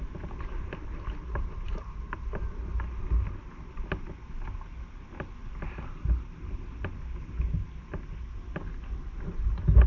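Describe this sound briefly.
A motorcycle on the move: low, gusty rumble of wind and road noise with scattered knocks.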